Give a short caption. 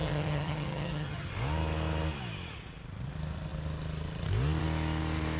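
Two-stroke gas pole saw running at full throttle through four long cuts, dropping back with quick falls and rises in pitch between them.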